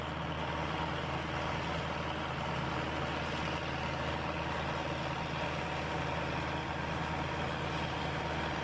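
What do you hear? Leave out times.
A 70-horsepower John Deere 3020 tractor engine running steadily under load, pulling and PTO-driving a John Deere 9501 pull-type combine that is harvesting wheat, with the combine's threshing machinery running along with it.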